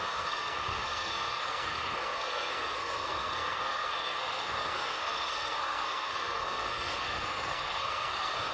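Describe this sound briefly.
Antonov An-225 Mriya's six Progress D-18T turbofan engines running as the aircraft taxis: a loud, steady jet roar with a high whine held at one pitch.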